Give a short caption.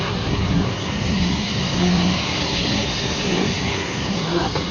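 Steady low machine hum over even outdoor background noise.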